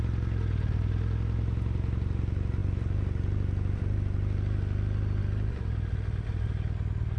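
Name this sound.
motorcycle engine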